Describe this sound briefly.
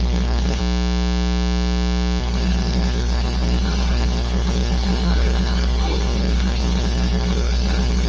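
Steady 60 Hz mains hum with a buzz of many overtones, induced into the recording by a ground loop from running the camera off its AC adapter.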